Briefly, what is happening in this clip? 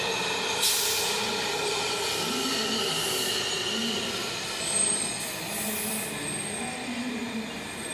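A Washington Metro electric train pulling into an underground station and running along the platform. The cars give a loud, steady rumble with whining tones and wheel squeal. A few short hisses cut in.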